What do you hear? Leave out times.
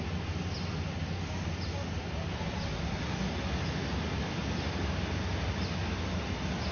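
A Thai railways diesel railcar's engine runs with a steady low rumble.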